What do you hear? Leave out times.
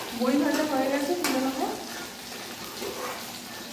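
Bori (sun-dried lentil dumplings) and pieces of bhola fish frying in hot oil: a steady sizzle, with a metal spatula scraping and now and then knocking sharply against the metal kadai as the bori are stirred.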